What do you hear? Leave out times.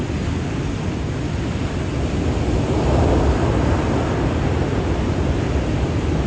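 Rough ocean surf: waves breaking and washing ashore in a steady, deep rush.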